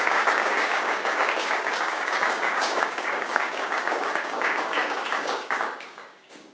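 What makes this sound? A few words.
applause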